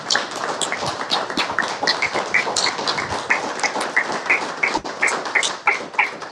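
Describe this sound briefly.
Audience applauding.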